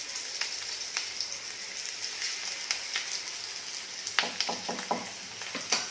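Green chillies frying in hot oil with cumin and mustard seeds in a kadai: a steady sizzle with scattered crackling pops, stirred with a wooden spatula. A run of sharper clicks comes about four and a half seconds in.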